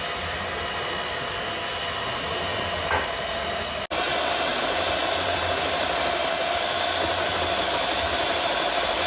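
Electric hand mixer running steadily, its beaters whirring through a thick creamy batter in a metal bowl. There is one short clink about three seconds in, and the motor sounds louder and more even from about four seconds in.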